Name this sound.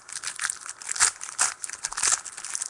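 foil wrapper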